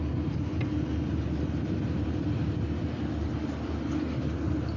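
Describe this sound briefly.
Tugboat's diesel engines running steadily while towing, a continuous low rumble mixed with wind and churning wake water.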